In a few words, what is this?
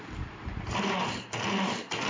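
vegetable chopper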